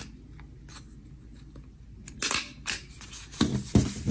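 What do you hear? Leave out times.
Desktop stapler being pressed down on the ends of a folded paper flip book.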